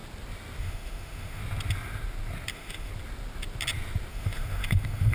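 Wind buffeting the camera microphone, a low rumble with scattered faint clicks, growing into louder irregular knocks and rustling near the end.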